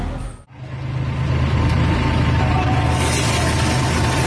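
Heavy diesel truck engine running steadily after a brief dropout near the start, with a rushing hiss coming in about three seconds in as the tipping dump truck's load of earth spills over the wall edge.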